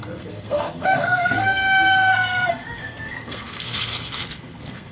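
A rooster crowing once, a long drawn-out call that rises, holds and then falls away, followed about a second later by a short burst of noise.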